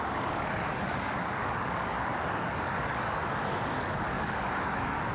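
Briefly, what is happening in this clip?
Steady roar of heavy freeway traffic, an even wash of tyre and engine noise with no single vehicle standing out.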